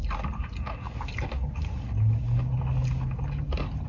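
A person chewing a mouthful of food close to the microphone, with many small clicks of mouth and food. A low steady hum comes in for about two seconds in the middle.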